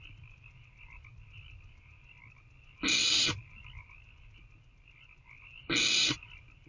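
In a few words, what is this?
barn owlet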